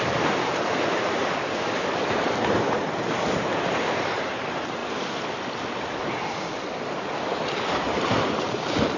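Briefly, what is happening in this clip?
Small sea waves washing over a rocky shore, the surf noise swelling and ebbing, with wind buffeting the microphone.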